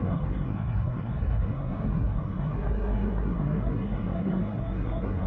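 Motorcycle engine running steadily at an even cruising speed, with wind rumbling over the microphone.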